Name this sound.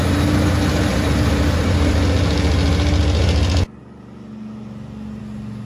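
truck engine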